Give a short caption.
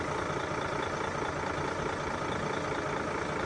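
Simulated diesel truck engine sound played by a large electric RC truck's onboard sound module, running steadily.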